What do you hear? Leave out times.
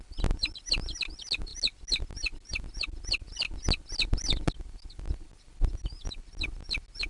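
Booted eagles calling at the nest.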